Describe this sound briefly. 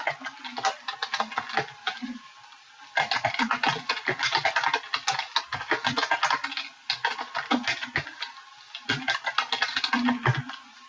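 Typing on a computer keyboard.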